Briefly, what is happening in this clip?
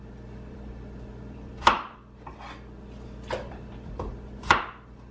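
Large kitchen knife cutting red onions on a plastic cutting board.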